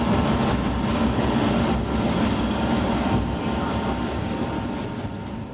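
Rumble and rattle of an open-backed pickup taxi (songthaew) heard from the passenger bed while it drives, with engine, road and wind noise mixed together. The sound fades out near the end.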